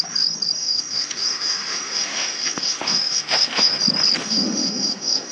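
Insects chirping in a steady, even high-pitched pulse, about five pulses a second, with faint scuffs and rustles mixed in.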